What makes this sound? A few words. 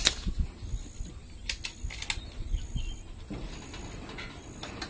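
air rifle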